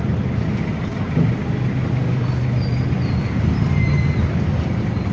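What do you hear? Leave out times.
Steady street traffic noise with a low engine hum, heard from a moving bicycle sidecar.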